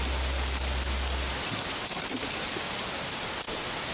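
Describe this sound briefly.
Scattered sharp clicks and cracks of a southern flying squirrel husking and chewing sunflower seeds.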